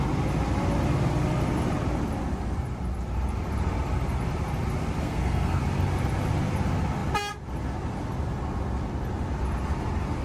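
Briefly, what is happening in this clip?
Intercity bus engine running under way with road noise, heard from inside the cabin near the driver, with the horn tooted in traffic.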